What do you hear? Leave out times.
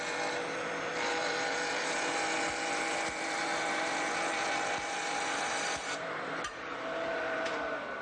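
Jointer's spinning cutter head shaving the edge of a board pushed through it in one continuous pass, a steady machine whine with a dense cutting noise.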